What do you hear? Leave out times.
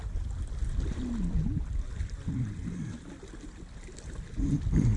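Wind rumbling on the microphone, swelling and easing.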